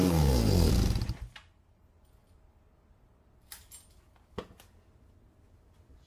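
Honda CB400D Super Hawk III's parallel-twin engine, nearly straight-piped with its mufflers removed, blipped once and then stopping about a second in. Near silence follows, with a couple of light clicks.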